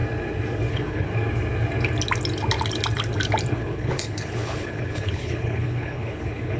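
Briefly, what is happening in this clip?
A hand squeezing and swishing grated coconut in water in a metal pot to draw out coconut milk: wet sloshing.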